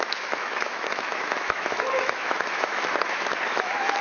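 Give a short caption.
Audience applauding steadily, a sustained ovation.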